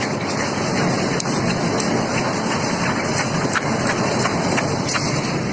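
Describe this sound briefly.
Half-bag concrete mixer running, its drum churning the concrete: a steady rushing noise with scattered light clicks.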